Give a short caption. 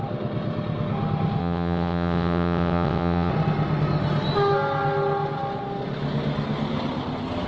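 GE CC206 diesel-electric locomotive passing with a container freight train, its engine a steady low drone.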